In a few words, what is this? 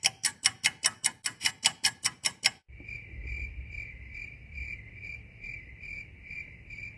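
ratchet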